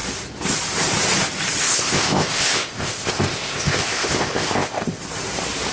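Sleeping bag being stuffed into the bottom of a backpack: continuous fabric rustling and swishing in quick, irregular pushes as it is packed down tight.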